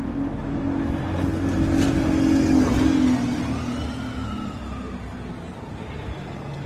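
A motor vehicle passing close by on a city street. Its engine note swells to a peak about two and a half seconds in, then drops in pitch and fades as it moves away, over background traffic noise.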